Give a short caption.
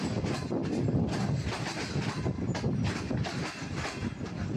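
Freight train of covered hopper wagons rolling past on the next track, steel wheels clattering and clicking over the rail joints in a continuous, loud rumble.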